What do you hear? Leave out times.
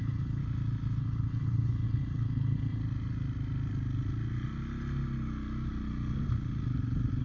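Enduro motorcycle engine idling steadily.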